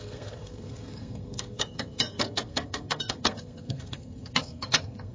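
Quick run of sharp metallic clicks, about seven a second for two seconds, then a few single clicks, from hand tools working on a handbrake cable fitting.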